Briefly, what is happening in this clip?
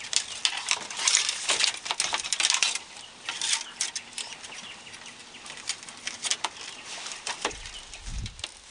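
Thin split-bamboo strips rustling and clicking irregularly as they are woven by hand into a hat crown.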